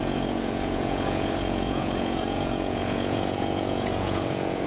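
Small engine of a bumper boat running steadily at an even pitch.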